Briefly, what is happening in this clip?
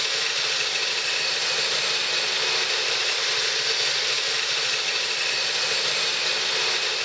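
GMC DB305SMS 305 mm sliding compound mitre saw, 1800 W, starting up and running steadily at full speed.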